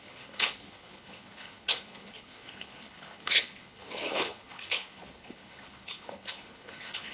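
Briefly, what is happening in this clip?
A person eating ramen noodles: slurping and chewing, with scattered sharp mouth clicks and smacks.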